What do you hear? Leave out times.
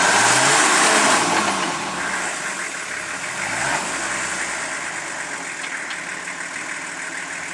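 A four-wheel-drive wagon's engine revving up and down in repeated bursts as it struggles up a muddy slope, its wheels spinning in the mud.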